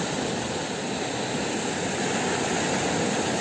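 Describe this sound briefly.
Small waves breaking and washing up a pebble beach.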